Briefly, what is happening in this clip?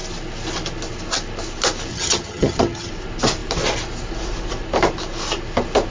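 Hands unwrapping and opening a sealed trading-card box: irregular clicks, taps and crinkles of cardboard and plastic shrink-wrap being handled, over a low steady hum.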